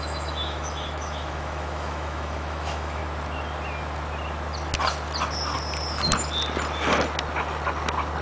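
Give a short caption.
A border collie and a cocker spaniel play-wrestling.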